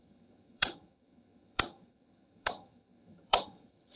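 Four sharp finger snaps, about one a second, each cut short.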